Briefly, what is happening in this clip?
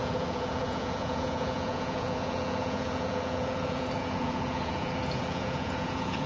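Old rear-loading garbage truck running, its engine and hydraulic packer giving a steady whining drone.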